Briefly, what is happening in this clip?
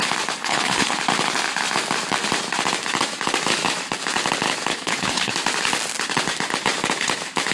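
Firecrackers going off on the ground in a long unbroken run.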